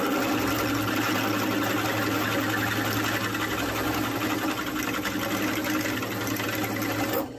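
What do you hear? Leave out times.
Drill press boring the threads out of a hard grade 8 3/8-inch nut with a 25/64 bit, run slowly with cutting oil: a steady motor hum with the bit cutting the steel.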